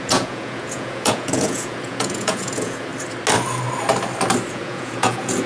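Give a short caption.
A plastic fidget spinner batted about by a kitten's paws on a wooden desk: irregular clicks and knocks as it skids and bumps against the wood.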